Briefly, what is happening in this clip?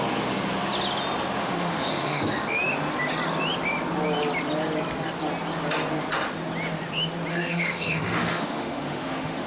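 Birds chirping in short repeated calls over a steady low hum.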